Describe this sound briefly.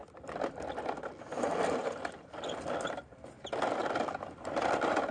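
Plastic toy garbage truck handled and pushed by hand: wheels scraping and rolling over pavement and dirt, with irregular clicks and clatter of its plastic parts.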